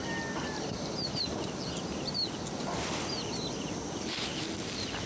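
Many faint bird chirps and short whistled calls, scattered and overlapping, over a low steady outdoor hiss.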